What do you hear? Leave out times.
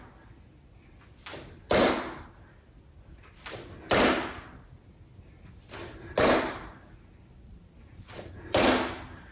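Double pulse jump squat landings on a hard wooden floor.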